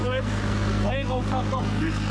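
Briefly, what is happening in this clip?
Valtra tractor engine running steadily under load while driving a Fella disc mower through standing grass.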